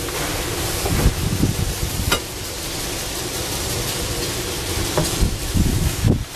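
Hand tools knocking and clinking on metal while a car's transmission mount is worked on, over a steady hiss; the sharpest knocks come about two seconds in and again near the end.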